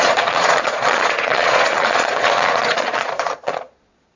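Poker chips clattering together in a bucket as it is shaken to mix them for a random draw: a dense run of small clicks that stops suddenly about four seconds in.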